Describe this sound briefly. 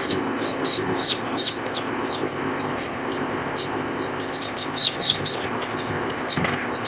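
Newly hatched chicks peeping.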